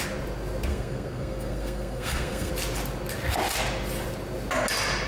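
Kitchen knife cutting a red cabbage in half on a plastic cutting board: several short noisy strokes as the blade works through the head, the loudest about three and four and a half seconds in, over a steady low hum.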